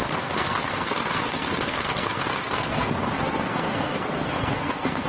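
Heavy rain falling steadily on a tent.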